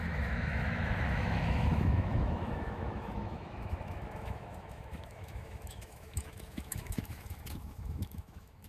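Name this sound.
horse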